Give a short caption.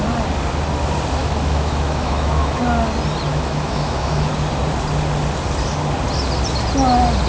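Outdoor ambience: a steady high insect drone over a low hum.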